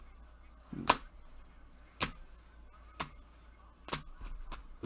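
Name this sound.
card holder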